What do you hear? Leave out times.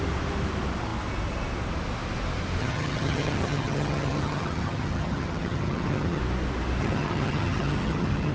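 Street traffic.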